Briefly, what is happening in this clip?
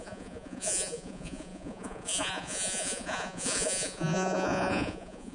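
A woman's sharp hissing breaths through the mouth between bites of very hot chilli-laden food, her reaction to the chilli burn.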